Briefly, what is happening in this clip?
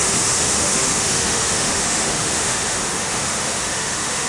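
Sea waves breaking and washing up the beach.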